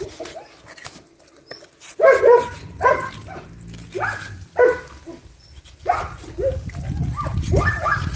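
A dog barking in short, high yips, about eight of them, coming roughly in pairs from about two and a half seconds in.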